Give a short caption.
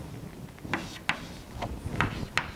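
Chalk on a blackboard.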